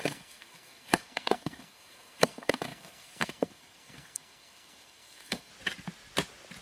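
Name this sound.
shovel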